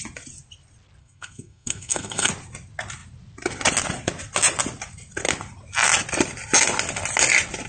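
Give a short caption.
Gelid thermal pad packet being pulled and torn open by hand.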